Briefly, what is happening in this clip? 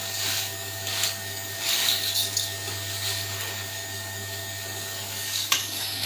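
Livestock-feed mixer with a vertical screw auger running on test with a steady motor hum, while feed is tipped from a sack into its hopper, giving several short bursts of rustling and pouring.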